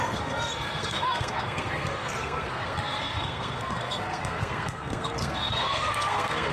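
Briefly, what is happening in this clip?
Indoor volleyball play on a sports court: sneakers squeaking and the ball being struck, over the steady chatter of a crowd in a large hall. High steady whistle tones sound several times.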